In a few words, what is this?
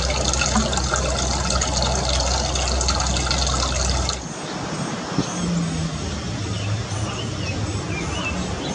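birds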